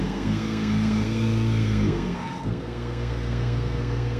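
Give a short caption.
Bench buffer's motor running with a steady hum while a resin pen blank on a mandrel is pressed against the cloth buffing wheel with polish. The hum wavers and dips each time the pen bears on the wheel.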